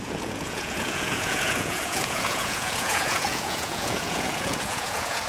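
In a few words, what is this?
RC boat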